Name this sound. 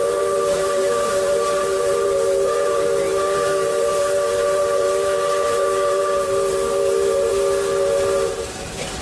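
steam whistle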